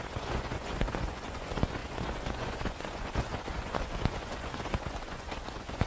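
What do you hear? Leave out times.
Steady rain, a dense patter of countless small drop impacts on a surface with no let-up.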